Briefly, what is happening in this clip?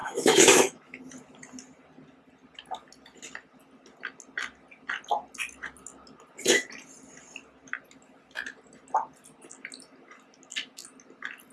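Close-miked wet eating sounds: a metal spoon scooping soft fruit jelly from plastic cups, with mouth squelches, slurps and chewing of jelly and red grapes. It comes as many short, irregular smacks and clicks.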